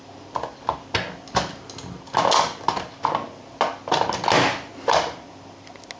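Hard plastic clicking and clacking as the toy cow figure of a VTech Go! Go! Smart Animals farm playset is handled and set on the playset's plastic pad: about a dozen irregular knocks with short scrapes, stopping a little after five seconds in.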